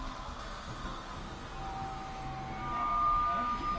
Degesch, eine Audioinstallation im Marzili
Jetzt Kunst 2011, Kunstausstellung in der Nachsaison, Rudy Decelière, Audiointallation, installation sonore, Degesch, le son est und nuée invisible, emplissant lair
16 October 2011, 15:40